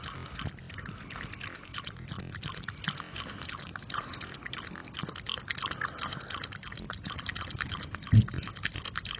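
A Chihuahua lapping water from a stainless steel bowl: a steady run of quick, wet clicking laps. A brief low thump comes about eight seconds in.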